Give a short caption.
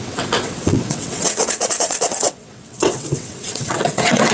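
Hand-held metal flour sifter being worked.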